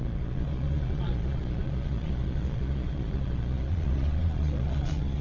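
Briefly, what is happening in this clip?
City bus heard from inside the passenger cabin: a steady low engine hum and road rumble.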